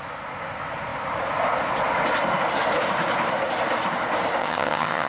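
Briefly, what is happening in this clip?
Metro-North electric commuter trains passing at speed on steel rails, in two passes.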